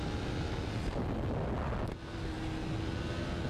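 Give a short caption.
KTM RC's single-cylinder engine under hard acceleration, from about 100 to 150 km/h, half-buried in heavy wind rush on the microphone.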